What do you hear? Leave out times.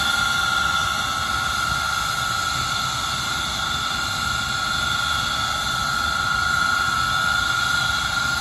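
Avro Vulcan XM655's Rolls-Royce Olympus turbojets running steadily on the ground: a high, steady whine over an even rush of exhaust noise.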